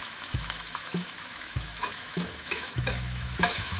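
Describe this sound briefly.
Sliced onions sizzling as they fry in hot fat in a stainless steel pan, with a metal spoon clicking and scraping against the pan as they are stirred.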